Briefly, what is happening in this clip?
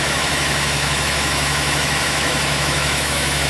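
Hanta Iron Works band sawmill running steadily, its blade cutting through a trembesi log on the carriage.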